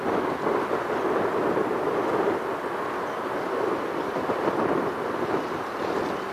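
Helicopter passing overhead: a steady, loud rumble of rotor and engine.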